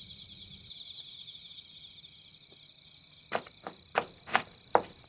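Steady high chirring of crickets in a night forest. About two-thirds in, a run of sharp clicks or knocks starts, about two or three a second, louder than the chirring.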